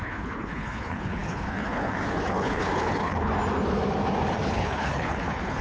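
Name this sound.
road traffic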